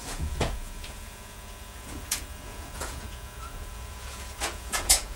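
Scattered knocks and shuffling footsteps of a man walking over and sitting down at an organ bench, the loudest knocks about two and five seconds in, over a steady low hum.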